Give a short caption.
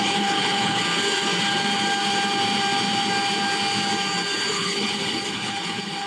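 CNC wood router running, its spindle holding a steady high whine over the noise of a thin carving bit milling a wooden relief icon.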